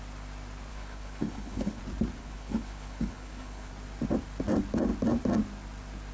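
Ink pen nib scratching on paper in short hatching strokes: a few scattered strokes from about a second in, then a quick run of about five louder strokes, and one more near the end.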